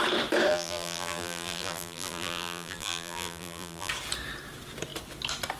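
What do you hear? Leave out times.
Plastic clicks and knocks as the water tank of a Neabot Q11 robot vacuum is pulled out and turned over in the hands.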